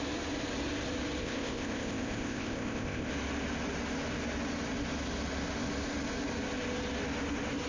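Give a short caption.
5XZC-5DH black pepper cleaning machine running: a steady, loud rush of air from its centrifugal fan and cyclone, over a constant machine hum with a held note.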